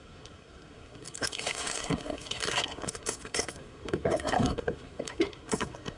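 Metal clinking and jangling of a crankbait's hooks with irregular knocks and rustling as a small smallmouth bass flops while being unhooked, starting about a second in, with the loudest knock a little over a second before the end.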